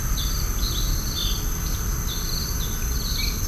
Beitou, Taipei - Early in the morning
Early in the morning, Sony PCM D50 + Soundman OKM II